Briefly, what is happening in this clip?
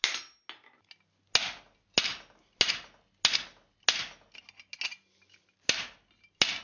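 Hand hammer blows on hot steel bar stock at the anvil, partly on the top die of a guillotine tool, rounding up the stock for a rivet.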